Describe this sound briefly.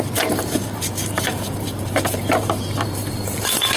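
Scattered light clinks and taps of small hard objects knocking.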